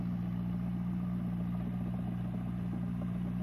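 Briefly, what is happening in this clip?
Massey Ferguson 185 tractor's four-cylinder diesel engine running steadily.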